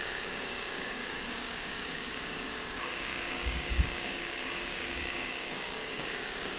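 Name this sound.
hair clipper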